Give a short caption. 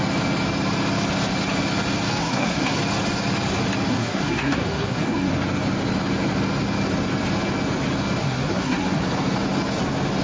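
Diesel engine of a Deutz Agrotron TTV 620 tractor running steadily under load while it pulls a disc harrow, mixed with the noise of the harrow working the soil.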